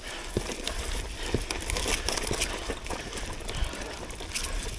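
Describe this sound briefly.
CUBE Cross Race gravel bike rolling over a bumpy dirt trail strewn with dry leaves: steady tyre and wind rumble with frequent clattering knocks as the bike jolts over bumps.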